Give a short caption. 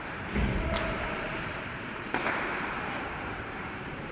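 Ice hockey play on an indoor rink.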